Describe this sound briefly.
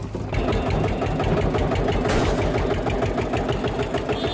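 Tractor engine running with a rapid, even chug.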